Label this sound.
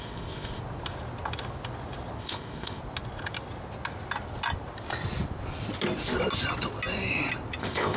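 metal parts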